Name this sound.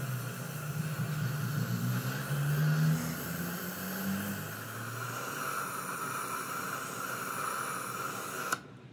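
metal clinking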